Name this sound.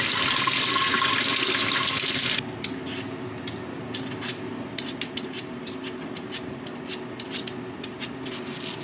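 knife chopping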